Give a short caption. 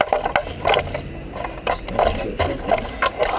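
Irregular metal clicks and clinks, about a dozen sharp taps, as a thin metal prop rod is handled and fitted against the motorcycle's lifted fuel tank to hold it up.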